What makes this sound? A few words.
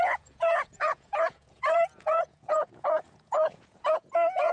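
dog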